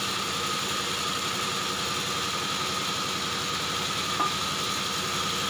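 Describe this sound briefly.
Small band sawmill running steadily while it cuts short pieces of wood: a constant mechanical drone with a steady high whine, and a few light clicks as the wood is worked through.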